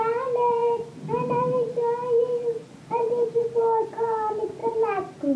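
A young girl singing unaccompanied, holding several long, steady notes with short breaths between them.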